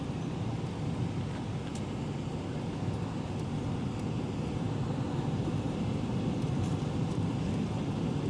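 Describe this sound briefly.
Cabin noise of a Boeing 777-300ER landing, heard inside by the window.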